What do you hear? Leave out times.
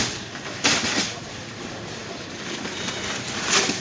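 Woven sacks of rice being handled and dropped onto a stack on a truck bed.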